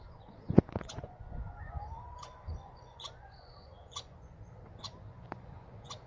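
Birds calling: a short, high chip note repeated about once a second, over fainter twittering. One sharp click about half a second in.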